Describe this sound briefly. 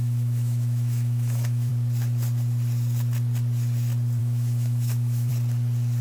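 A steady low hum throughout, with faint small clicks and fabric handling as a closed metal hemostat pokes out the corners of a sewn cotton pocket.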